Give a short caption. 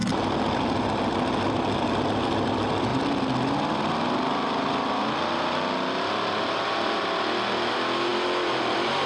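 Modified pulling tractors' engines running at full throttle while dragging a weight-transfer sled.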